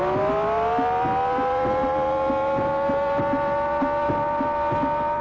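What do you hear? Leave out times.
Air-raid siren winding up from a low pitch to a steady wail. It holds the wail, sinks a little in pitch.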